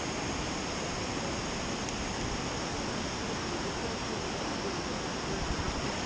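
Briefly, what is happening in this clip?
Water pouring down a concrete dam spillway into the pool below: a steady, even rush of falling water.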